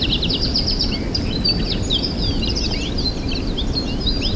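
Wild songbirds singing: a fast trill of high, downward-sweeping notes in the first second, then a scatter of varied short chirps and whistles.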